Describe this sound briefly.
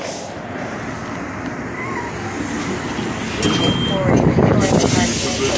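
City bus pulling in at a stop.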